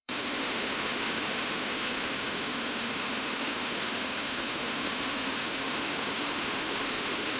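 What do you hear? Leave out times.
Portable band sawmill running steadily as its blade saws a thin slab off the top of a log.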